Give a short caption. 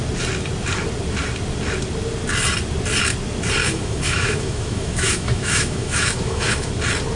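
Safety razor scraping through stubble under shaving lather, many short scratchy strokes in quick runs, faint. It is an across-the-grain pass.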